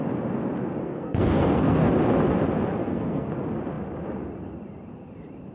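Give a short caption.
Aerial firework shells bursting.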